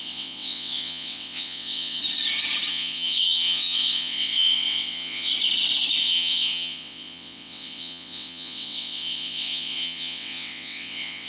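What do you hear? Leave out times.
Songbirds singing and chirping in several bursts.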